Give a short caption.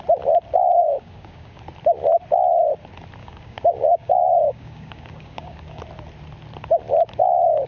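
Spotted dove cooing.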